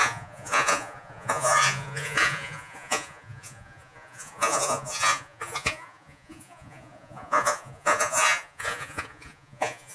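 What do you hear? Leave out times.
Perforated metal skimmer clinking and scraping against a metal kadhai in short, irregular bursts, some with a brief metallic ring, as fried dahi bhallas are scooped out of the hot oil.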